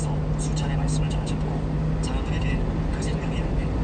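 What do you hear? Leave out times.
Steady drone of a truck's engine and tyres on a wet highway, heard from inside the cab.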